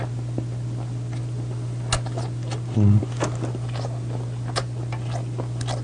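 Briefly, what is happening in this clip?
Close-miked chewing of a mouthful of gwamegi, semi-dried Pacific saury, wrapped in seaweed: many small wet clicks and crunches, over a steady low hum.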